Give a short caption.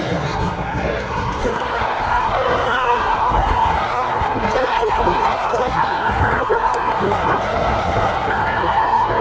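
Football stadium crowd shouting and chanting, many voices at once, with some long held calls over the din.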